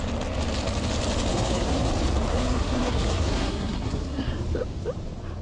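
A vehicle driving up a freshly laid, uncompacted gravel driveway: tyres crunching and throwing loose gravel over a low engine rumble, swelling as it passes and easing off near the end.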